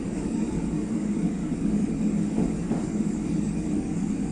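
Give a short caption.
Diesel railcar running along the line, heard from inside the carriage as a steady low rumble of engine and wheels.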